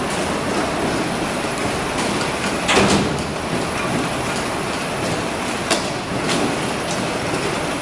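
Four-lane biscuit sandwiching machine running: a steady mechanical clatter from its conveyors and drives, with two sharp knocks about three seconds apart.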